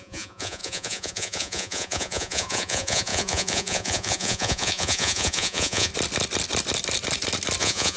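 Flour sifter clicking rapidly and evenly, about six ticks a second, as flour, cinnamon and baking powder are sifted into a stainless steel bowl. A few separate clicks come first, and the clicking stops shortly before the end.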